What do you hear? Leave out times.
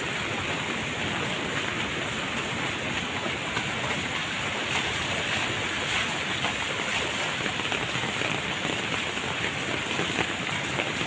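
Muddy floodwater rushing across a road: a steady, even rush of water with no let-up.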